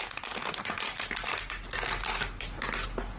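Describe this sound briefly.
Handling noise from gloved hands working a small circuit board and its coiled cable.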